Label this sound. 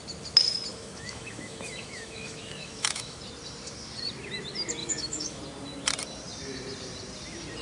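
birds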